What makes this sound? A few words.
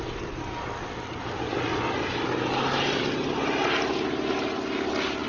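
airplane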